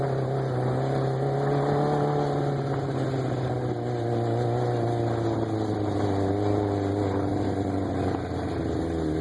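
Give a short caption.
Piranha buggy's engine running as it drives.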